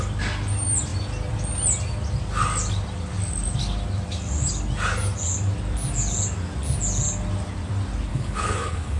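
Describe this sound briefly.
Steel clubbell swung side to side in a workout.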